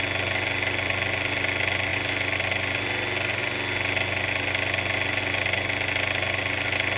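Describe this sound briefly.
Big yellow mixer's motor running at a steady, unchanging pace, an even engine-like drone.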